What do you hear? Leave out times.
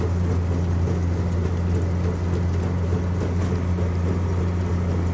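Silage bagger and tractor running steadily under load as chopped sorghum-sudangrass is fed in from a self-unloading forage wagon, making a loud, even machine drone.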